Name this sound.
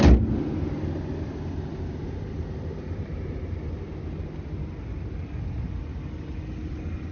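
car engine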